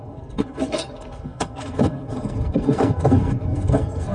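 Metal aerosol spray-paint cans knocking and clinking against each other as they are handled and lifted out of a cardboard box. They make a series of irregular sharp knocks, the loudest a little over one and a half seconds in.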